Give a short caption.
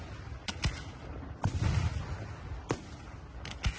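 Aerial fireworks shells bursting with sharp bangs.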